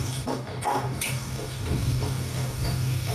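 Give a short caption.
Hammer blows on hot metal at a village blacksmith's forge.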